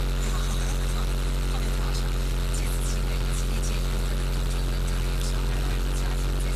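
Mercedes-Benz SLS AMG's V8 idling steadily, heard as a low, even hum from inside the cabin.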